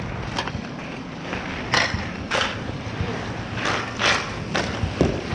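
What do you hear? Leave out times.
Inline skate wheels rolling on asphalt, a steady low rumble broken by many short sharp scrapes and clacks from skate strides and hockey sticks.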